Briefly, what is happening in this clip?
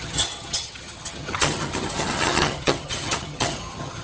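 Folding wire dog crate being unfolded by hand: its wire panels rattle and clank irregularly as they are swung up and set in place.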